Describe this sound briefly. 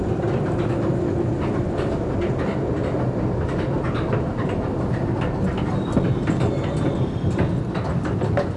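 Escalator running while being ridden down.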